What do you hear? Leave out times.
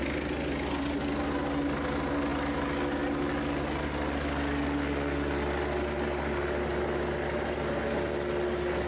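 Helicopter flying overhead: a steady, continuous drone of engine and rotor.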